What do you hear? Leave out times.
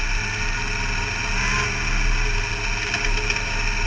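Race car's engine running steadily with little change in pitch, heard from inside the roll-caged cockpit.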